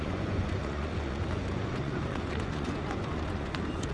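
Steady city street noise: a low traffic rumble under a constant hiss, cutting out for an instant near the end.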